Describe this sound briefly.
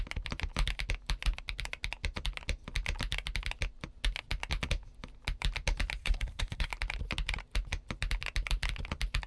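Fast typing on a GAS67 mechanical keyboard with Akko CS Vintage White linear switches, PE foam and ABS doubleshot Cherry-profile keycaps. It gives a poppy, clacky sound: a dense stream of key clicks broken by a few short pauses.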